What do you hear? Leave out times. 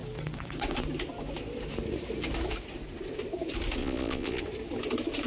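Flock of domestic pigeons cooing continuously, many birds overlapping in a low, rolling warble, with occasional sharp clicks.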